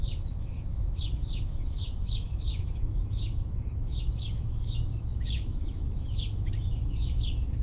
05:00 Berlin, Tempelhofer Feld
Deutschland, 2 June 2020, 05:00